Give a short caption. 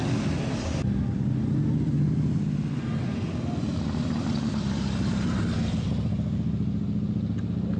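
Several Harley-Davidson V-twin motorcycles running at low speed as they ride past, a steady low engine sound, with crowd voices behind.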